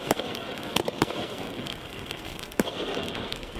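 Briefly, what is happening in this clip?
Argento Eisblume 13-shot 30 mm firework battery firing: a rapid series of sharp launch bangs and star bursts, with dense crackling between them.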